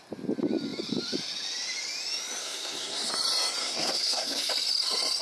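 Electric motor and drivetrain of a Traxxas LaTrax 1/18-scale RC stadium truck, a high whine rising in pitch as the truck speeds up, with a few sharp knocks about four to five seconds in as it goes over a wooden ramp.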